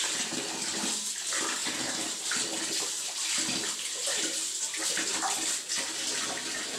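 Water from a wall tap pouring steadily into a plastic tub of bathwater, with irregular splashing as a small child's hand plays in the falling stream.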